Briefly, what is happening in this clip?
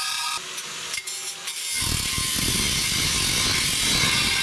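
Angle grinder with a thin cut-off disc cutting through the thin steel shell of a gas cylinder.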